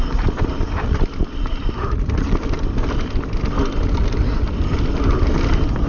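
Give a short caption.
Santa Cruz Bullit electric mountain bike riding down a rough dirt trail.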